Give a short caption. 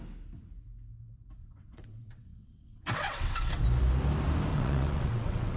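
A couple of knocks.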